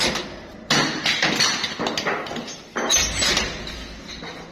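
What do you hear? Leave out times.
Metal air-filter canisters clanking and clattering while they are handled, pressed in a foot-operated spot welder and tossed onto a pile of finished filters.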